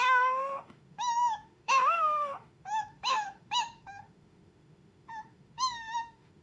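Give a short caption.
Long-coat Chihuahua puppy howling, a series of long wavering high howls broken by short yips and whimpers, with a few brief pauses. It is the puppy's first howling, a distress call for its absent owner while left alone in its crate.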